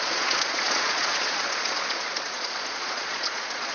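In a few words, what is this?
applause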